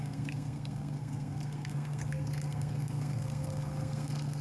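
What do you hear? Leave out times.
Chicken pieces frying in their own rendered fat in a nonstick pan: a steady sizzle full of small crackles, over a steady low hum.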